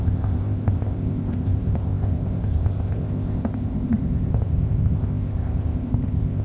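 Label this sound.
truck engine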